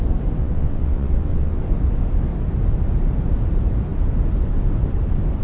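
Outdoor evening ambience: a steady low rumble with a high, thin insect trill pulsing on and off about once a second.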